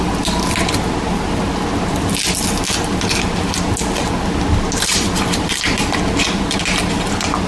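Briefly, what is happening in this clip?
Foil wrapper of a stock cube crinkling as fingers peel it open and crumble the cube, heard as scattered, irregular sharp crackles.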